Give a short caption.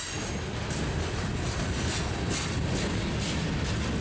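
Loaded coal hopper cars of a freight train rolling past close by with a steady, heavy rumble of steel wheels on rail and some clacking over rail joints.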